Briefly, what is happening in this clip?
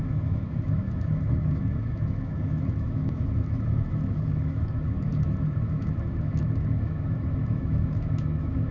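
A steady low rumble of a pot cooking on a gas stove, with scattered light taps and clicks of chopsticks and ingredients against a small aluminium pot.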